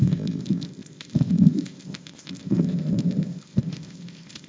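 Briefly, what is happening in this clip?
Muffled underwater water noise picked up by a submerged camera.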